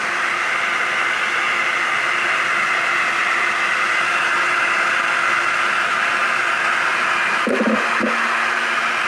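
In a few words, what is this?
hair dryer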